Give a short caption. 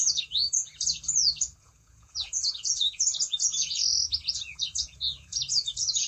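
Sanger songbird singing energetically (gacor): long runs of rapid, high chirps and twittering trills, broken by a few short pauses.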